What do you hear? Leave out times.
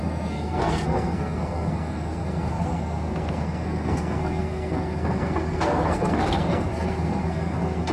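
Tata Hitachi crawler excavator's diesel engine running steadily under digging load, a low hum with a steady tone over it, as the bucket works into rock and soil.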